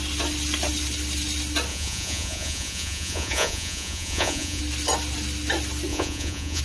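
Gas burner hissing as brinjals and tomatoes roast over the open flame on a wire grill, with scattered sharp crackles about once a second. A faint steady hum comes in twice.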